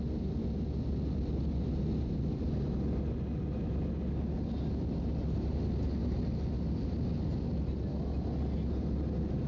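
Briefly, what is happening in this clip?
Airliner cabin noise in flight: the steady, deep drone of engines and rushing air, with a faint high whine above it.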